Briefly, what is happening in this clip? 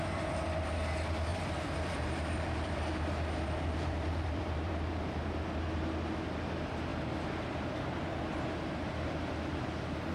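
Union Pacific diesel-electric locomotive hauling a freight train past, its engine drone low and steady, with the rolling rumble of autorack cars on the rails taking over as the locomotive moves on.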